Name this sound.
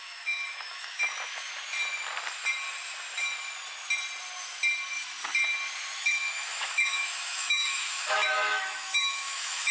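train horn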